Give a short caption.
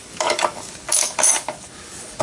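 Ratchet wrench clicking in short runs as bolts are worked on a motorcycle near its drive chain.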